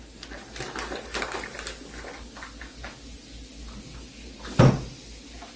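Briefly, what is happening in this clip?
Kitchen clatter of cookware being handled: pots, lids and utensils knocking and clanking.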